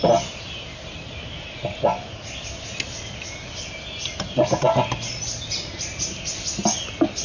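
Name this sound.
handling noise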